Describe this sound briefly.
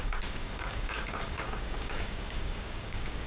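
Computer keyboard keys clicking one at a time at an uneven pace as an IP address is typed. The clicks are faint.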